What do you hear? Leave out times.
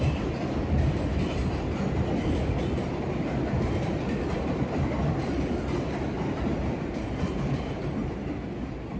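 R62A subway train of the 6 line running along an elevated steel structure.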